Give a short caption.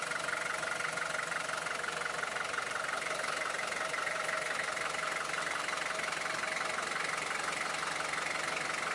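Land Rover Series III 88's reconditioned four-cylinder engine idling steadily at standstill.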